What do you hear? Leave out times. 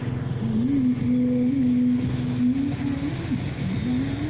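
Motorbike engines running steadily as the bikes and a motorbike-based float roll along.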